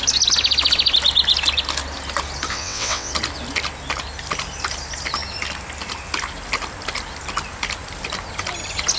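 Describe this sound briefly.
German Shepherd lapping water from the stream of a paw-pedal dog water fountain: a long run of quick, wet laps.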